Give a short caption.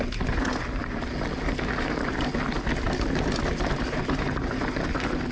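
Transition Sentinel full-suspension mountain bike ridden fast downhill on a dirt trail.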